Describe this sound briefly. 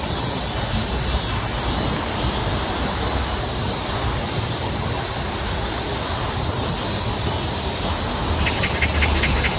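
Outdoor summer ambience of insects buzzing steadily.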